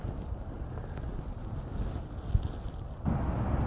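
Wind buffeting the microphone over the steady rush of a fast-flowing river, the sound shifting abruptly near the end.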